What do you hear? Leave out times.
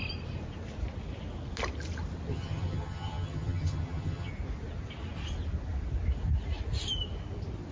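Birds calling now and then.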